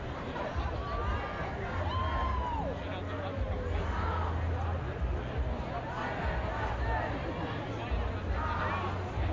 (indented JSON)
{
  "title": "Dorotheenstraße, Berlin, Deutschland - climate justice",
  "date": "2021-09-24 13:57:00",
  "description": "24th of september climate march",
  "latitude": "52.52",
  "longitude": "13.38",
  "altitude": "47",
  "timezone": "Europe/Berlin"
}